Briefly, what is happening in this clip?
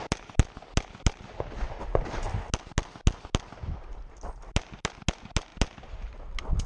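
A string of pistol shots fired rapidly, many in quick pairs with short gaps while the shooter moves between positions, as in a USPSA stage run.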